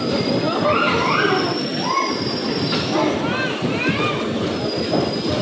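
Electric bumper cars running around a rink: a steady rumble from their motors and wheels on the floor, with a thin high whine over it.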